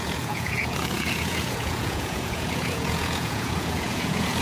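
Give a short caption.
A pack of rental go-karts racing past with their small engines buzzing.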